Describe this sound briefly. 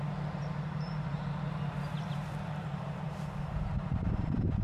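A steady low mechanical hum.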